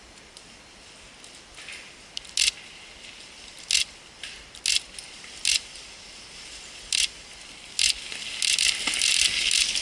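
Mountain bike rear hub freewheel buzzing in short bursts as the rider coasts between pedal strokes. The bursts come every second or so, then crowd together and grow louder near the end as the bike comes close.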